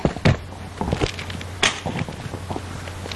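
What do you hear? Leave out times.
Sharp hard-plastic clicks and knocks of a Pelican case being closed up.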